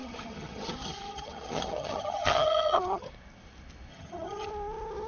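Chickens calling: a string of drawn-out, pitched clucking calls, the loudest about two and a half seconds in.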